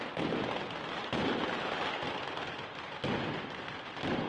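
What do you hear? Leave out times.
Batteria alla bolognese, a chain of firecrackers strung along the street and set off in sequence.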